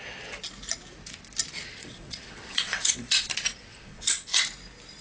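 Small 3D printer kit parts and tools handled by hand: scattered light clicks and clinks of plastic and metal, with three sharper clicks in the second half.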